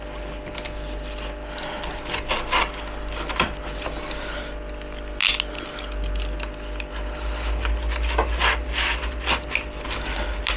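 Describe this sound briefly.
Utility knife cutting corrugated cardboard strips by hand.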